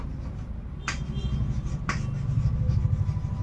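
Chalk writing on a chalkboard: scratchy, rapid strokes, with two sharper taps about a second and a half and two seconds in.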